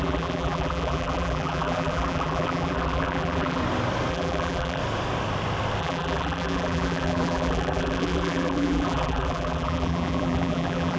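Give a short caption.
Steady engine and road noise from a KTM 390 Adventure's single-cylinder engine riding through city traffic, with surrounding cars and jeepneys.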